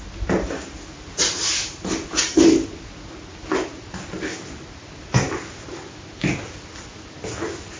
Indoor footsteps foley
Passi dentro registrati dentro casa
My footsteps recorded by samsung galaxy a51
walk, footstep, walking, step, concrete, indoor, footsteps, running, feet, steps, foley, foot